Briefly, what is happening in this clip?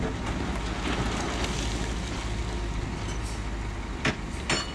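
Heavy earthmoving machinery running with a steady low diesel rumble.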